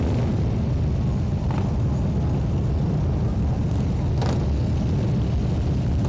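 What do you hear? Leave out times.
Many motorcycle engines running together in a slow-moving column, heard from on one of the bikes as a loud, steady low rumble, with a scattering of short sharp pops.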